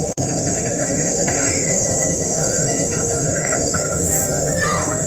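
Crickets trilling steadily in the background, with a low even hum and faint irregular pops. The sound cuts out briefly twice near the start.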